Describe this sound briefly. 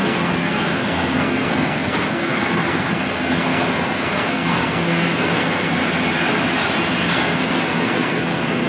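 Double-stack intermodal freight train's loaded well cars rolling past close by: a steady, loud rumble of steel wheels on the rails that does not let up.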